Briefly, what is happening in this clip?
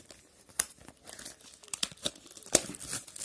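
Plastic shrink-wrap being torn and crinkled off a sealed hockey-card hobby box.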